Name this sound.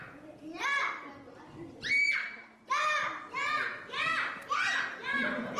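children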